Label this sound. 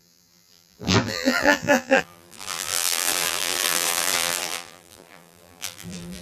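plastic bag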